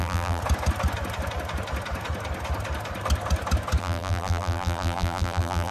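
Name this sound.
tractor engine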